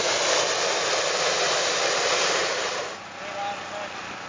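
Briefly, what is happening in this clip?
Hot-air balloon's propane burner firing in one long blast to heat the envelope as the balloon is stood up.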